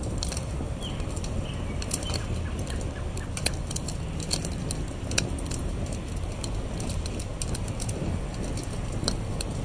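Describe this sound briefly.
Wood campfire crackling, with scattered sharp pops over a low steady background rumble.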